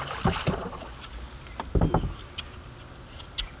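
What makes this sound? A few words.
fish splash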